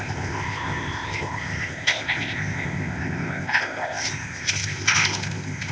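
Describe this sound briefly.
Shantui SD16 crawler bulldozer's diesel engine running steadily under load as it pushes through brush, with the odd sharp crack of breaking wood.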